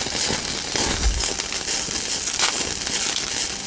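Meat sizzling on a wire grill over open flames, with fat spitting and crackling in many short sharp pops.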